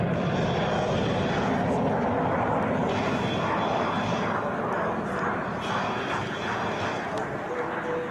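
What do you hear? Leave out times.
Swept-wing jet fighter in afterburner running loud as it makes low passes.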